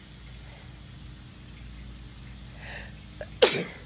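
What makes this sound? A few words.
sneeze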